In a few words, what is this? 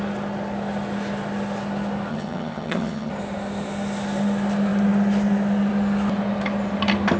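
MIG welder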